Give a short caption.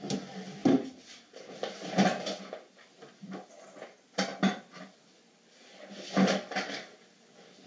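Things being moved about and knocked together while someone rummages for a brush: a string of sharp knocks and softer rattling clatter.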